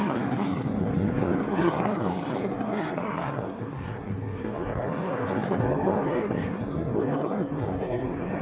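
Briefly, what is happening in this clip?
Fighter jet's engine noise as it maneuvers overhead.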